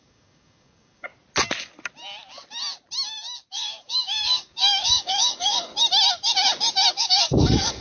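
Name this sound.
rifle shot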